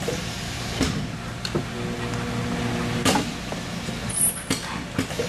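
Automated assembly machine with a film feeder running: a steady hum, with sharp clicks and knocks at irregular intervals as the air-driven tooling head strokes down and up.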